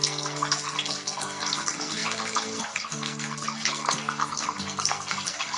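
Small homemade tabletop wall-waterfall fountain running: water falls from its spout and splashes continuously into the basin below, a soft, steady splashing.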